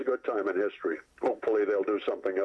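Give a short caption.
A man talking over a telephone line, his voice thin and narrow as on a phone call.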